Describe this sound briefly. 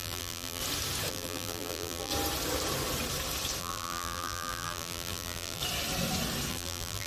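Pakoras deep-frying in hot oil: a steady sizzle with scattered sharp pops and crackles.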